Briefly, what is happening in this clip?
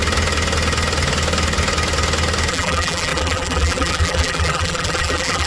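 Hino Dutro truck's diesel engine idling with an uneven, knocking 'jeng jeng jeng' beat instead of running smoothly. It is the engine of a truck that lacks power even though its injection-pump plungers are turned all the way up.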